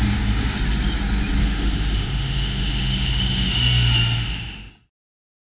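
A motor vehicle passing on the road close by, its engine running with a low rumble and a faint whine that grows stronger near the end. The sound cuts off abruptly about four and a half seconds in.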